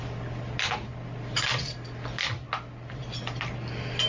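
Metal spoons clinking and scraping against dishes and ice cream tubs as ice cream is scooped, several sharp clinks about a second apart, over a steady low hum.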